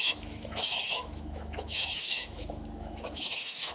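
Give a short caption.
A person's short, sharp hissing breaths in quick irregular runs, exhaled with fast punching arm movements.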